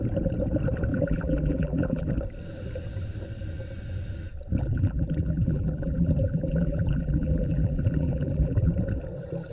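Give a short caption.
Scuba diver breathing through a regulator, heard underwater. Each breath is a short hiss on the inhale.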